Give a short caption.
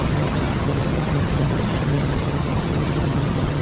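Steady, even rushing noise of flowing stream water.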